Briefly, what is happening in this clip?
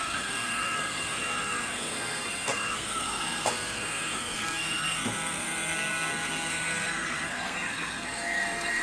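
Small handheld electric mini blower running steadily, a motor whine made of several steady high tones.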